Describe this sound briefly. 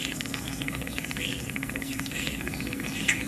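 Common starling singing: a long, varied run of clicks, rattles and quick whistles.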